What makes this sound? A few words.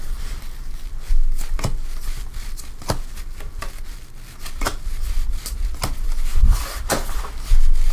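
trading cards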